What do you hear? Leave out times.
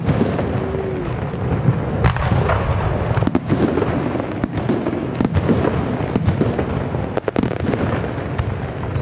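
Professional aerial fireworks display: a dense, unbroken barrage of shell bursts.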